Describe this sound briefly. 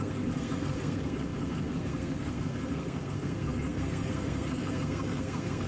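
Indesit front-loading washing machine running with a steady hum as the drum turns through a tub full of foam: a suds lock, where too much detergent foam holds the machine back from spinning.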